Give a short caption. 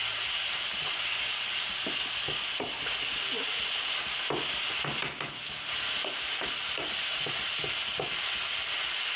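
Callaloo and mixed vegetables sizzling steadily in a frying pan while a wooden spoon stirs them, with scattered knocks and scrapes of the spoon against the pan.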